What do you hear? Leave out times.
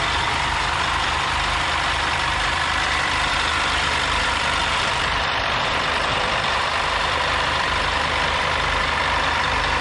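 Scania N250UD bus's five-cylinder 9-litre diesel engine idling steadily, heard close up at the open rear engine bay, with a steady high whine over the low engine drone.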